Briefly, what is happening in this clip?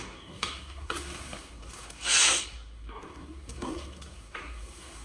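Office-chair parts handled and fitted by hand: a scatter of light clicks and knocks.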